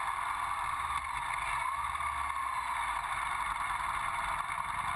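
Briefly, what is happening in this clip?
Ducati Sport 1000's air-cooled L-twin engine running at road speed, with steady wind noise rushing over the microphone.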